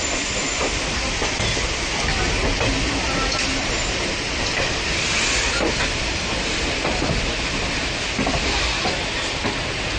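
Passenger train rolling over the track: a steady low rumble with irregular sharp clacks of the wheels over rail joints and points, about one a second, the loudest just under one and a half seconds in.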